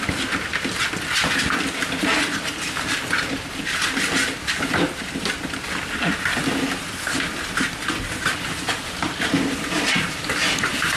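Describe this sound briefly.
A litter of Belgian Tervuren puppies play-fighting, with small growls and yips over continual clicking and scrabbling of claws on the whelping-box floor.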